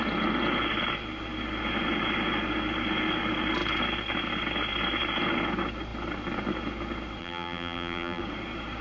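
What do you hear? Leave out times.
Icom IC-746Pro HF transceiver's receiver hiss and static through its speaker in USB as the dial is tuned across a band with almost no signals, with a few faint steady whistles. The bands are in very poor condition.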